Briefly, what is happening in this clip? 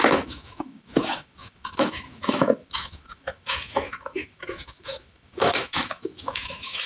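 Packaging of a Mi Smart Band 4 box being torn open and handled.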